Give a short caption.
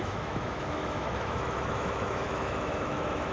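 InterCity 125 (HST) train pulling away over the pointwork, its coaches' wheels rumbling and clattering.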